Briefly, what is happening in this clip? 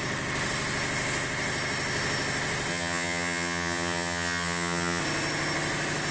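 Loud, steady engine-room machinery running, a continuous drone with a strong low hum and a constant high hiss, with no change in speed.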